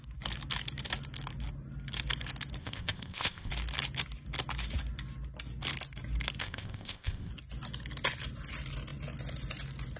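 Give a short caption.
Snakeskin nail-art transfer foil crinkling and rustling in many irregular little crackles as fingers press and rub it onto a fingernail.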